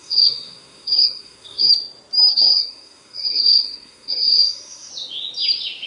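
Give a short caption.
Songbirds in a forest.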